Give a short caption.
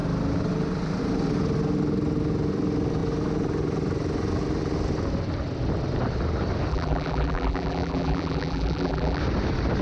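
Sodi rental go-kart's engine pulling away.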